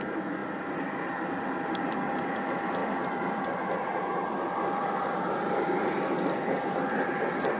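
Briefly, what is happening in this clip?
G-scale model trains running on an outdoor garden railway: a steady rumble of wheels on track with the hum and whine of the locomotive motors.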